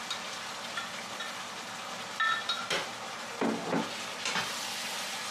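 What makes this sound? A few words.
frying pan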